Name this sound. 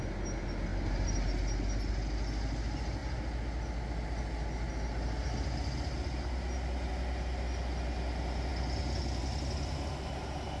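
diesel locomotive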